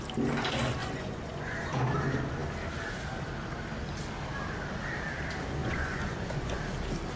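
Watery red-soil mud slurry poured from a plastic container into a cloth strainer, with a soft steady splashing. There are a few sharp knocks near the start and one about one and a half seconds in.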